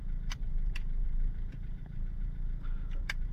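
Car engine idling steadily, heard from inside the cabin, with a few sharp clicks about half a second in, half a second later, and near the end.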